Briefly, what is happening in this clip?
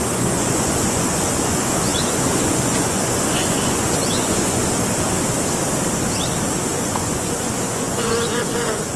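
Low, steady buzz of a white-line dart moth vibrating its wings while at rest, the shivering that warms its flight muscles before take-off.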